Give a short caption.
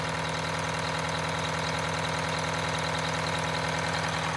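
Detroit Diesel 8V92TA two-stroke turbocharged V8 diesel running at idle, freshly rebuilt with new pistons and liners.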